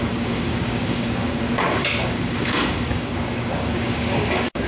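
Short clinks and knocks of tableware on a table as a stainless-steel rice bowl and dishes are set down, a few separate knocks with the loudest about two seconds in, over steady room noise with a low hum. The sound cuts out for an instant near the end.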